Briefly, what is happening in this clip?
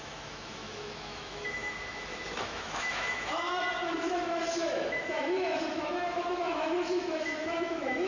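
A race announcer's voice over a PA in a large echoing hall, with short high beeps at one steady pitch sounding again and again through it, the kind an RC lap-timing system gives as cars cross the line.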